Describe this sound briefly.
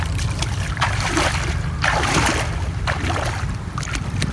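Legs splashing through shallow river water as a person wades in quickly.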